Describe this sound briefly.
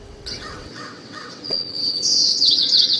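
Birds singing.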